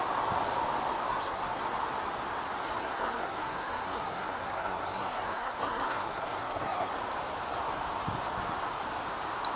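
A small animal's high, short chirp repeated evenly, about three times a second, over a soft steady outdoor hiss.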